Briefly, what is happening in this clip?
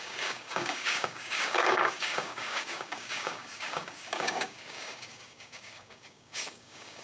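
Paper towel rubbing and wiping wet paint off a painting palette in irregular back-and-forth strokes.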